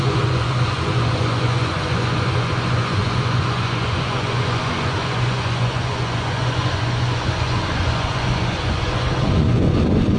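ATR 72 twin-turboprop airliner taxiing, its engines and propellers giving a steady drone with several steady tones. About nine seconds in, as the tail swings toward the microphone, a louder, rougher rumbling buffets the microphone.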